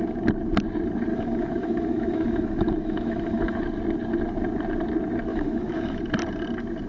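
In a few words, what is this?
bicycle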